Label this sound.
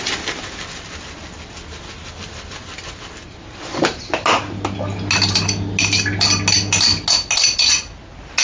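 spoon stirring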